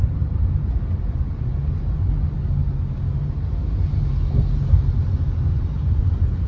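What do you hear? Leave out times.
Steady low rumble of road and engine noise inside a car's cabin while driving at freeway speed.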